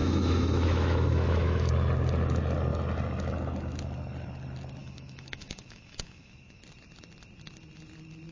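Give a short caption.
A voice speaking briefly over a low steady drone.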